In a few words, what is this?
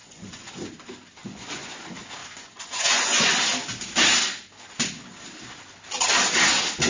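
packing tape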